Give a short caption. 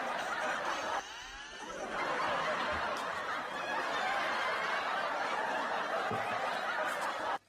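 Laugh track: a crowd of people laughing and chuckling together in a dense, steady wash.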